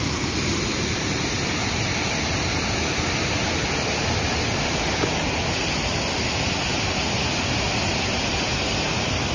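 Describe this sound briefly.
Steady rush of a creek pouring over low limestone ledges.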